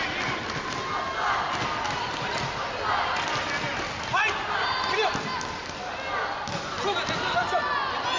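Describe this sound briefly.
Taekwondo fighters' feet stepping and stamping on the competition mat, with kicks thudding on the body protectors.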